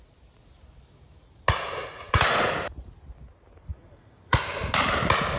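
Shotguns firing at driven pheasants. Two shots come about two-thirds of a second apart near one and a half seconds in, then three more in quick succession near the end, each with a ringing echo.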